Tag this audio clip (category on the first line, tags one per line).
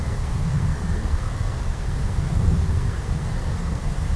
Soundscapes > Nature
phenological-recording
nature
alice-holt-forest
field-recording
raspberry-pi
soundscape
natural-soundscape
meadow